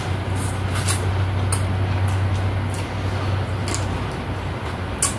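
Close-miked eating noises from people chewing fried chicken: scattered wet smacks and clicks of lips and mouths, the sharpest about a second in and again near the end, over a low steady hum.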